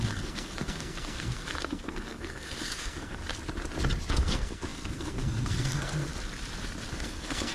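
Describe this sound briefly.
Mountain bike rolling along a trail thick with dry fallen leaves: the tyres crackle through the leaves, the bike knocks and rattles over the rough ground, and a low rumble runs underneath.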